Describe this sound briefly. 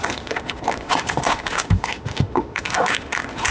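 Hands opening a cardboard trading-card box and pulling out its wrapped packs: irregular crinkling, tapping and scraping of cardboard and wrapper.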